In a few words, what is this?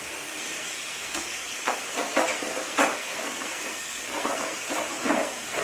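kitchen utensils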